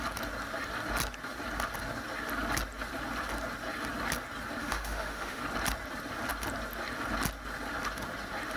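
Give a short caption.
Water spraying and splashing inside a running Bosch dishwasher during its wash cycle, with a steady low hum underneath.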